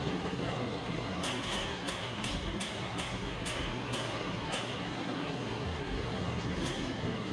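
Claas tractor's diesel engine running steadily as the hitched Väderstad tillage implement is folded up hydraulically. A run of even clicks, about three a second, comes from about one and a half to four and a half seconds in.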